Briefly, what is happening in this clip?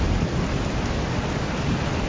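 Steady heavy rain with low rumbles of thunder that swell up a few times.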